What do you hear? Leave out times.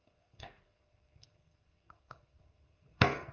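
Small screwdriver working the screws of a plastic satnav back cover.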